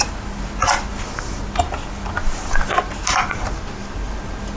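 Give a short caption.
Typing on a computer keyboard: irregular runs of keystroke clicks with short pauses between them.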